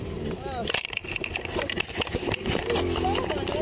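A string of sharp, irregular knocks and clatters starting about a second in, from a fallen dirt bike being handled. Short bits of a voice or grunting are mixed in.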